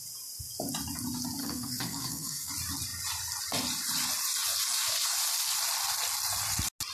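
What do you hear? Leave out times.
Sliced onions and ginger-garlic paste frying in oil in a metal pan.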